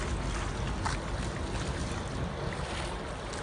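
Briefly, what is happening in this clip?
Wind buffeting the microphone over choppy open water, with waves lapping and splashing and a few brief splashes.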